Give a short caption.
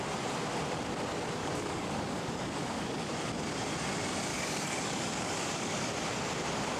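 Diesel buses running and pulling away: a steady, loud mix of engine and traffic noise with no pauses.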